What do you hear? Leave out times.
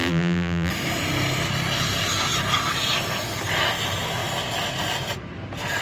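Aerosol cleaner hissing out of a spray can through a straw onto oily engine metal, in long bursts with short breaks.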